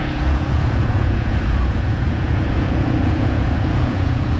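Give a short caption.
Yamaha XT250's air-cooled single-cylinder engine running under way, with wind rushing over the microphone.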